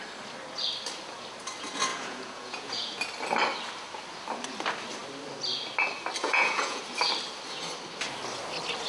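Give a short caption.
Hollow terracotta bricks clinking and knocking as they are picked up, stacked on one another and set down on stone paving: a run of irregular sharp clinks.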